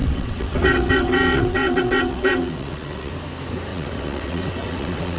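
A vehicle horn sounded in a quick series of about six short toots, stopping a little under two and a half seconds in, over the steady low hum of an idling van engine.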